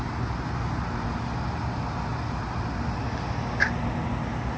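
Steady outdoor rumble and hiss, with one short high chirp a little before the end.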